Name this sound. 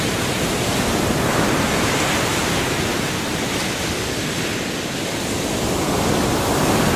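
ocean waves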